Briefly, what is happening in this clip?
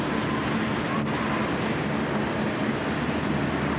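Steady outdoor background rumble and hiss at an even level, with a faint low hum.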